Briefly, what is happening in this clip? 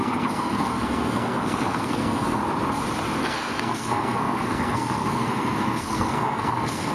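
Concrete mixer engine running steadily while a roof slab is being poured, with a few faint knocks.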